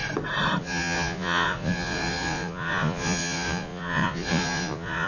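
Short puffs of breath blown through a drinking straw onto wet alcohol ink, about two a second, soft and breathy.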